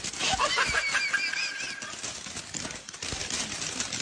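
Ground fireworks spraying sparks, with a dense crackle of small pops. In the first two seconds, high wavering cries sound over the crackle.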